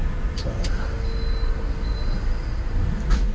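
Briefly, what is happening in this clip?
City bus driving, heard from the driver's seat: a steady engine and road rumble with a constant whine, broken by a few sharp knocks or rattles.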